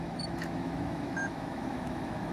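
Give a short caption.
Heavy lorry diesel engines running: a steady, low engine hum that slowly grows louder as a truck approaches at low speed.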